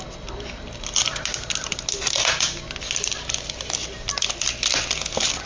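Cardboard and plastic blister packaging of a Pokémon card booster set being pulled and torn open. About a second in comes a dense run of crinkles, crackles and sharp snaps that lasts several seconds.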